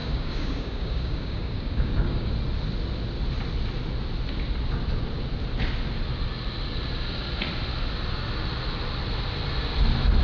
Kaohsiung International Airport, Taiwan - Outside the airport
Outside the airport, Standing beneath the Viaduct, Traffic Sound
Kaohsiung International Airport (KHH), 國內航站(往南搭車處)